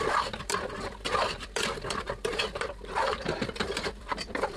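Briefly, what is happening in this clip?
A spoon stirring and scraping lamb pieces and masala around a pressure cooker pot, with irregular clinks and scrapes against the pot.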